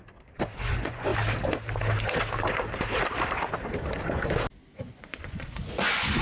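Car tyre rolling over a row of small plastic barrel-shaped juice bottles: a dense run of sharp cracks and pops as the bottles crush and burst, over a low rumble of the rolling tyre. Near the end, after a short pause, a swelling rush of noise.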